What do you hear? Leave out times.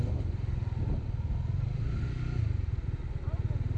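Honda CB150X's single-cylinder engine running at low speed on an off-road ride across grass, its steady low rumble rising and falling with the throttle.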